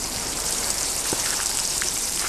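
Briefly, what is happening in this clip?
Food sizzling in a pan, with a few sharp clicks along the way.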